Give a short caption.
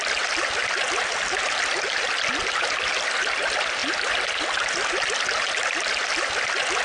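Steady bubbling, gurgling water: many small bubbles popping.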